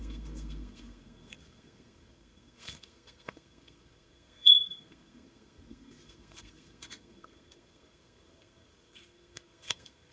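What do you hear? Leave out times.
Paper banknotes rustling and crinkling as they are handled and swapped.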